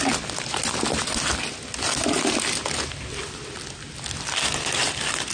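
Dry fallen leaves and twigs rustling and crackling under footsteps and a gloved hand pushing through the leaf litter, in irregular crackles that ease off for a moment around the middle.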